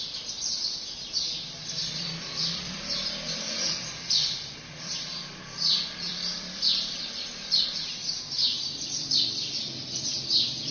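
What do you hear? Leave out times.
Small birds chirping.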